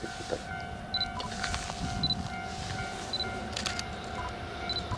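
An EF65 electric locomotive hauling a freight train approaches, its rumble slowly growing under a steady whine. Wheel clacks over rail joints come in near the end.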